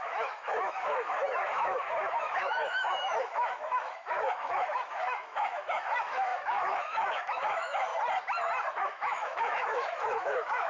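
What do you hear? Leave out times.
A pack of hunting dogs barking and yelping without a break, many voices overlapping, with some whimpering.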